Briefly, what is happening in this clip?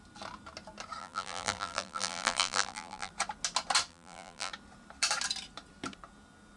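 Foil candy-powder packet from a Popin' Cookin' DIY candy kit being handled, crinkled and torn open, in several bursts of crackling with short pauses between.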